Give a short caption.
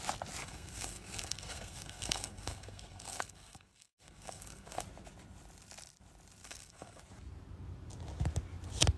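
Satin pointe shoes and their ribbons being handled: crinkling, rustling and small clicks.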